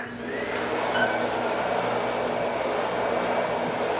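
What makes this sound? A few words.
shop vacuum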